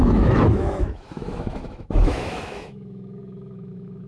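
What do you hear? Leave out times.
Sound-designed giant ground sloth (Megatherium) voice, assembled from bear, moose and monster sound-library calls: a series of roars of varying length with short gaps between them.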